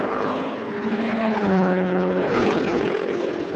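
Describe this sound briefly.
Racing car engines at high revs, several cars accelerating and passing one after another.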